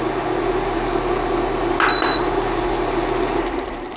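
Induction cooktop humming steadily under a saucepan of heating jelly liquid. About halfway through come two clicks and a short high beep as the hob is switched off, and the hum dies away near the end.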